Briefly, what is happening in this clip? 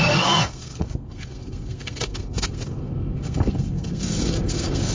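Random orbital sander running against a black walnut table leg with a steady whine.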